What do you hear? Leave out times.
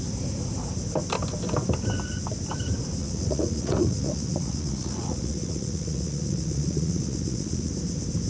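Steady shrill chorus of insects from the mangroves, over a low steady rumble.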